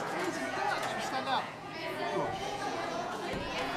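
Overlapping voices and chatter in a busy restaurant dining room, with a man's and a child's voices close by over the general hubbub.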